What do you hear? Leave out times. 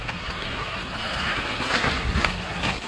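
Santa Cruz Nomad mountain bike descending a dirt singletrack: a steady rush of wind over the camera microphone and a low rumble of tyres rolling over dirt, with scattered sharp clicks and rattles from the bike.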